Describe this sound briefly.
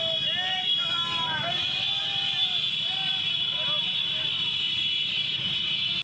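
A motorcycle rally on the move: many small motorcycle engines running together.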